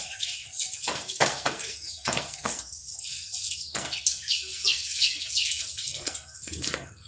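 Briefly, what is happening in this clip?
Thin metal skewers clicking and clinking as marinated meat is threaded onto them.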